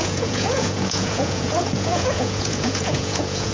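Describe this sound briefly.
Eleven-day-old Old English Sheepdog puppies giving short, high squeaks and whimpers at scattered moments.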